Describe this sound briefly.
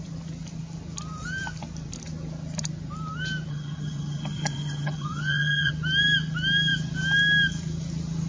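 Infant macaque crying: short, arched, whimpering calls, mostly in quick runs of three or four.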